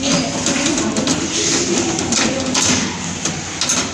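Screwdriver backing a screw out of a steel desktop computer case: small metallic clicks and scrapes, the sharpest click a little after two and a half seconds in.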